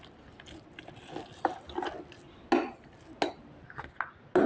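A plastic spatula scraping and stirring wet ground-peanut paste inside a steel mixer-grinder jar: soft, uneven scrapes and taps. A louder half-second burst of noise comes near the end.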